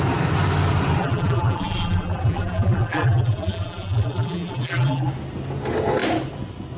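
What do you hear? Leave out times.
Cooking oil poured in a thin stream into an unglazed clay pot over a steady low hum.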